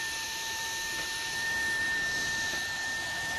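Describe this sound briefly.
Handheld cordless vacuum cleaner switching on: its motor whine rises quickly to a steady pitch and runs evenly with a strong rushing hiss as the nozzle sucks up brick dust along the skirting board.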